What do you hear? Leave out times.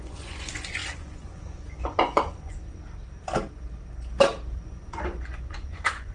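Scattered clinks and knocks against an aluminium cooking pot.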